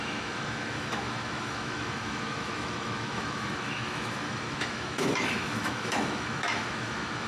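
Three sharp metal knocks, the first and loudest about five seconds in with a short ring, the next two about a second and a second and a half later. Underneath is a steady background hum.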